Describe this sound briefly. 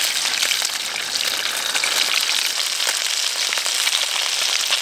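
Salted pike slices frying in hot oil in a pan.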